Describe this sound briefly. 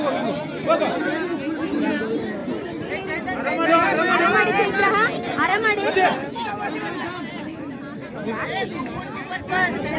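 Crowd of spectators chattering and calling out, many voices overlapping.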